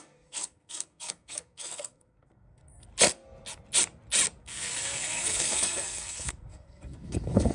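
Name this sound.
ratchet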